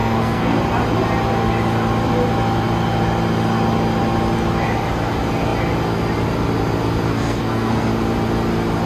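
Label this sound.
subway train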